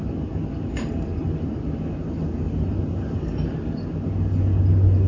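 A steady low hum that swells near the end, with one light metallic click about a second in as the center punch is set against the steel tong blank.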